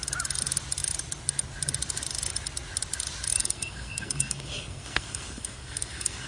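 Near quiet: a low wind rumble with faint scattered ticking, and three or four short faint bird chirps about halfway through.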